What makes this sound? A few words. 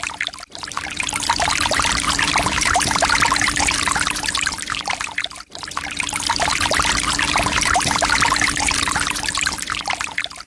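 pouring water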